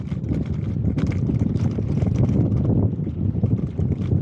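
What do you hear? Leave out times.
Wind buffeting the microphone of a camera riding along on a moving bicycle: a steady low rumble, with scattered small clicks and rattles throughout.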